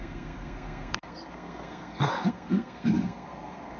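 A sharp click about a second in, then a person coughing three short times.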